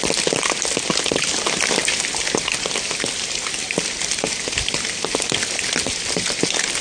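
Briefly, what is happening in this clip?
Steady rain: an even hiss with many separate drops tapping irregularly on a surface.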